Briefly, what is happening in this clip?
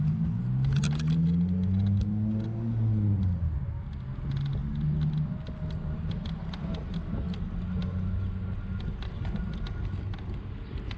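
Scooter rolling over rough city asphalt: a steady low rumble from the wheels, with frequent small clicks and rattles.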